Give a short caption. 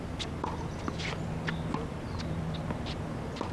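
Tennis balls being struck with rackets and bouncing on a hard court.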